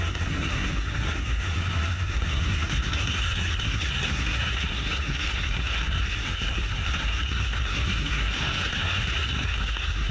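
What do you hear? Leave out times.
Helicopter in flight, heard from inside an open cabin: steady rotor and engine noise under a heavy low rumble of wind on the microphone.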